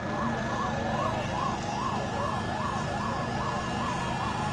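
Emergency vehicle siren sounding a fast up-and-down yelp, about three sweeps a second, the sweeps overlapping, over a steady low rumble.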